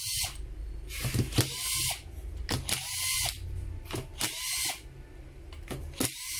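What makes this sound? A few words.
cordless screwdriver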